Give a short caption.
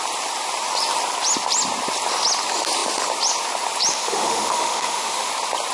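Steady patter of rain falling on the reservoir water and on the boat, with scattered small drip ticks.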